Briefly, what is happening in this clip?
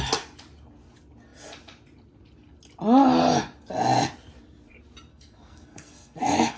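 Dishes and cutlery clattering: a cup and fork knocking against plates and the table.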